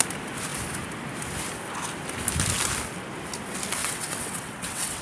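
Footsteps through dry leaf litter on a forest floor, with a few sharp twig snaps and a louder rustle about two seconds in.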